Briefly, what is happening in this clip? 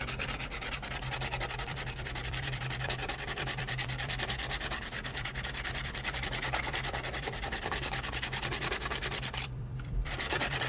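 Sandpaper rubbed by hand in quick back-and-forth strokes across the seam of a cured resin 3D print, taking the joint down level.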